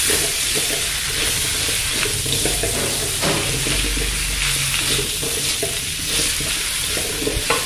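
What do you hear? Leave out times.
Vegetables, egg and meatballs sizzling steadily in an aluminium wok while a spatula stirs and scrapes them.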